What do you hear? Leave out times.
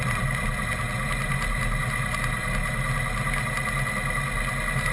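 Motor vehicle engine running steadily at road speed, heard with wind and road noise from a camera mounted on the vehicle.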